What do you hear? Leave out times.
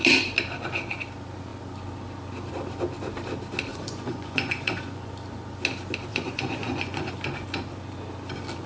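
A knife cutting cooked steak into strips, the blade scraping and clicking on the surface beneath.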